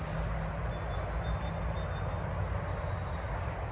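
Songbirds singing, a rapid run of short, high chirps, over a steady low rumble of background road traffic.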